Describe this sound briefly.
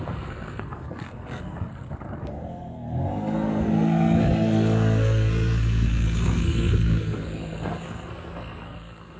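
ATV engine running hard as the quad churns through deep snow.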